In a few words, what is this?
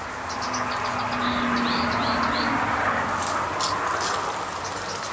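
bird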